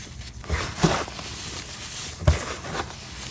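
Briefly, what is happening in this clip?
Dry black sand being crushed and crumbled by gloved hands: irregular soft crunches and short thuds as the pressed chunks break, with the hiss of fine powder sifting and pouring through the fingers.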